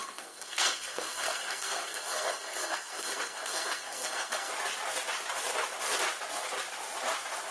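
Latex modelling balloon squeaking and rubbing as it is twisted into a spiral in the hands, with a sharp click about half a second in.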